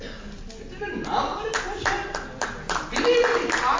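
Audience clapping that starts about a second in and grows into many individual claps, with voices mixed in.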